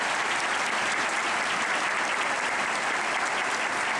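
A large audience applauding loudly and steadily.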